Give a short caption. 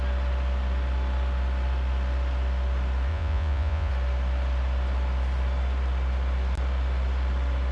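Diesel engines of compact track loaders, including an IHI CL35, running steadily at working revs while carrying a garage on their forks.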